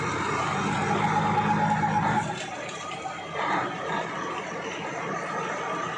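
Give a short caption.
Truck engine heard from inside the cab, pulling under load as the trainee drives off. The engine note strengthens.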